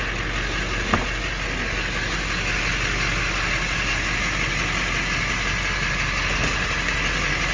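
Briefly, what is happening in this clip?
Chevrolet Duramax 6.6-litre V8 turbodiesel idling steadily.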